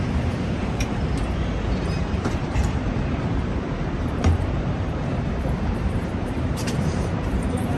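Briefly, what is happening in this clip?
City street ambience: a steady low rumble of traffic.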